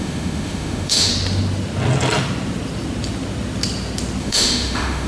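Small plastic Lego pieces being handled and snapped together: two sharp clicks about three and a half seconds apart, with a few fainter taps between them.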